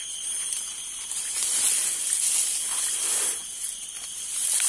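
Footsteps and rustling through dry leaf litter and undergrowth, with a few sharp twig clicks near the end.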